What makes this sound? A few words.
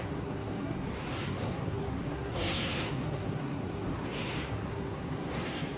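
sword swish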